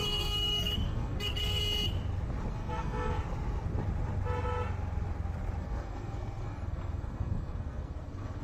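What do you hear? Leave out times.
Motorcycle engine running steadily while riding, with road and wind noise.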